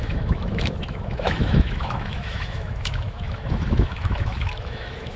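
Wind buffeting the microphone in a canoe, a steady ragged rumble, with the splash and drip of canoe paddle strokes and a few brief sharp knocks.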